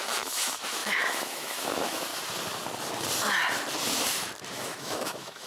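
Footsteps crunching and squeaking through deep, cold, dry snow in an irregular trudge, loud and close.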